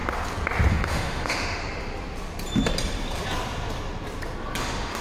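Badminton rally in a reverberant gym: sharp racket strikes on the shuttlecock several times, with short sneaker squeaks on the hardwood floor and a few low thuds of footfalls.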